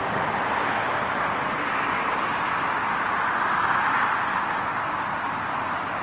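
Jet engine noise from a Boeing 777-300ER's GE90 engines as the airliner touches down and rolls out, mixed with cars passing on a road close by. The sound swells about three and a half seconds in and fades toward the end.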